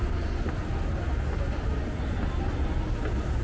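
Escalator running, a steady low mechanical rumble heard while riding it, with a faint click near the end.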